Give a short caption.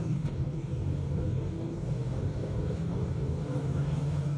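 A pack of DIRTcar Sportsman dirt modified race cars with V8 engines running loud and steady as they pass one after another on warm-up laps. The engine pitch rises and falls as cars go by and pick up speed.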